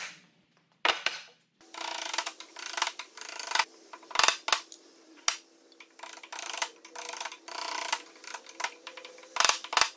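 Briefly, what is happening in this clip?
Bench chisel paring a hardwood tenon by hand.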